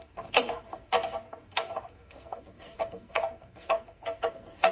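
Irregular, sharp metal clinks with a brief ring, two or three a second, as a steel bolt is worked into the holes of a car's lower control arm mounting bracket.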